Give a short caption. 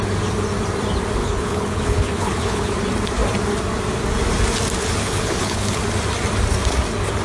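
A colony of honey bees buzzing steadily at an opened hive, a continuous hum.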